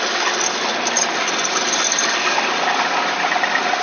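Shopsmith headstock motor running steadily at slow speed with the conical sanding disc spinning free, no knife against it. A few light clicks and rattles from the metal sharpening jig being lifted away and handled.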